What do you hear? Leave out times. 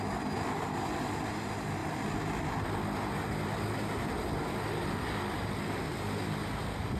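Twin turboprop engines of a DHC-8 Q300 (Dash 8-300) running while the aircraft taxis: a steady propeller drone with several low hum tones.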